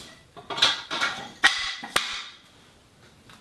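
Black metal crossbar sections of a kayak storage rack clanking against each other and the floor as they are handled and fitted end to end: a run of sharp metallic knocks and scrapes about half a second in, then quieter handling.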